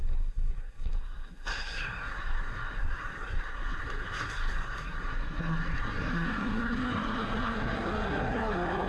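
Ski-Doo snowmobile engine running, its pitch rising steadily over the last few seconds as it accelerates away.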